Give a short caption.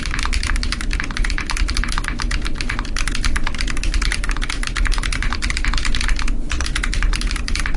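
Typing test on an OwLab Mr Suit mechanical keyboard built with lubed Zaku switches, a POM plate, GMK keycaps and no foam inside: a steady flurry of key clacks.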